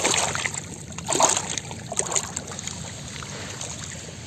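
Small waves lapping and trickling faintly against a rocky lakeshore, with a few soft scuffs in the first couple of seconds.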